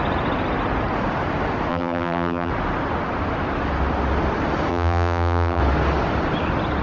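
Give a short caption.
Nankai electric trains running on the line.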